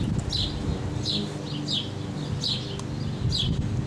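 A bird repeating one short, high, falling chirp at a steady pace, about three chirps every two seconds.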